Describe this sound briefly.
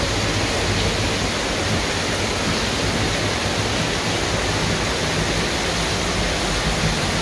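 Heavy rain pouring down, a steady even hiss with no let-up.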